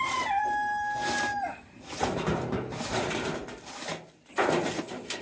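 A rooster crows once, its long final note held steady for over a second before breaking off. Two stretches of noise follow.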